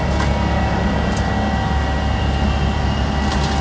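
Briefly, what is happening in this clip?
McConnell 8085TT flail hedge cutter on a Fendt 716 Vario tractor running steadily, its flail head crackling and splintering as it shreds hedge branches.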